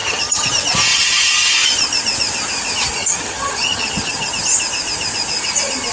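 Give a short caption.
Birds chirping in series of short repeated notes.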